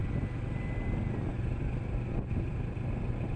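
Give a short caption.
Motorcycle engine running steadily while riding along a road, a constant low engine hum under a haze of wind and road noise.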